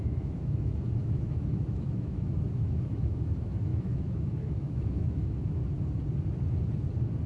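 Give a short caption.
Steady low rumble of a jet airliner heard from inside the cabin as it rolls along the ground.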